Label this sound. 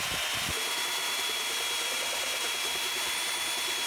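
sanding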